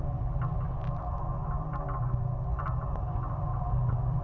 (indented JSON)
{
  "title": "Brooklyn Bridge, New York, Low Cables",
  "latitude": "40.71",
  "longitude": "-74.00",
  "timezone": "GMT+1"
}